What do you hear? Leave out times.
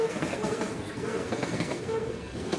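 Covered hopper cars of a freight train rolling past on the rails, wheels clicking over rail joints, with a steady pitched tone running under the clatter.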